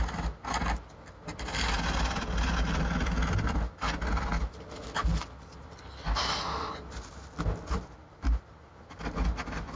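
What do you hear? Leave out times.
A flat pry tool scraping and rubbing along the iMac's aluminium housing to clear off old sticky display adhesive. It comes in uneven stretches, with scattered clicks and light knocks of the tool and hands against the chassis.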